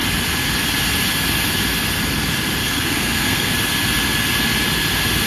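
Airbus H135 twin-turbine air ambulance helicopter running on the ground before take-off: a steady high turbine whine over dense low engine and rotor noise.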